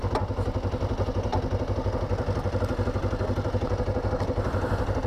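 Kawasaki Ninja 500's parallel-twin engine idling steadily in neutral, a regular low pulse.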